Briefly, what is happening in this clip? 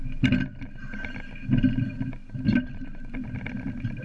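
Climbing gear knocking and scraping against a metal flagpole as a climber works his way up it.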